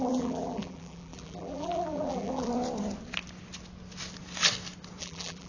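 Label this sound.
cat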